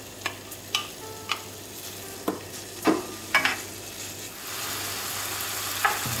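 Diced lardons frying in butter in a frying pan, stirred with a silicone spatula that taps against the pan several times. About four and a half seconds in, the sizzling grows louder and steadier.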